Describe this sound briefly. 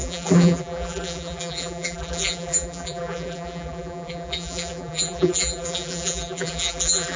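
Handling noises as a cotton dust bag is untied and opened: fabric rustling and light clicks, with metal bracelets jangling.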